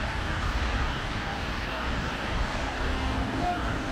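Steady, distant city traffic noise heard from high above the street, with a low wind rumble on the microphone.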